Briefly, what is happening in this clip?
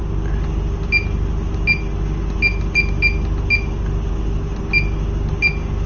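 Key-press beeps from a Furuno GP-39 GPS navigator as its cursor key is pressed to scroll a waypoint list: about nine short, high, identical beeps at irregular intervals, some in quick succession.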